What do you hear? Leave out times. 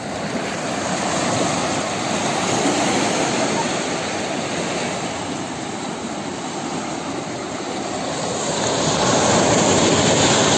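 Shallow surf washing in and out over sand at the water's edge, a steady rush that swells and fades with each wave.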